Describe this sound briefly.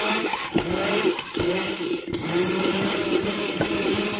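Stick blender running in a glass jar, puréeing strawberries and ice cream for a milkshake.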